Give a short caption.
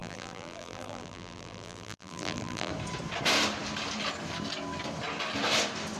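Excavator's diesel engine running steadily while its bucket breaks a concrete house wall.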